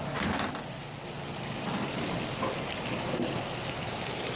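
Pork and skirt steak sizzling on a grill, a steady hiss, with one loud clank about half a second in as the grill lid is opened and a couple of light taps later.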